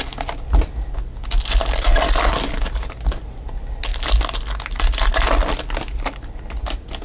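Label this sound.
foil wrapper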